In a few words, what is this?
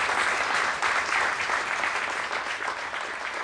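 audience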